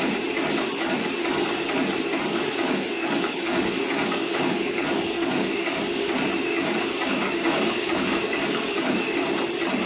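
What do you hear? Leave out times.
Industrial programmable rope-sewing machine (733PLC/R) running continuously, its needle stitching through a thick climbing rope to sew an eye termination. The stitching makes a rapid, even mechanical clatter at a steady level.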